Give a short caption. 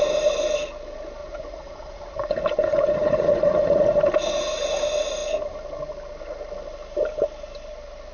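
Scuba diver breathing through a regulator underwater.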